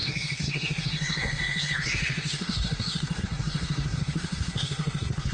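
Several birds singing, with quick chirps and trills and one long steady whistle about one and a half seconds in, over the low, evenly pulsing hum of an idling motorcycle engine.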